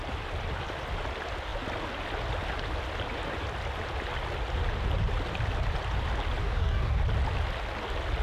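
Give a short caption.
River water rushing over shallow, stony riffles: a steady rush with a fluctuating low rumble underneath.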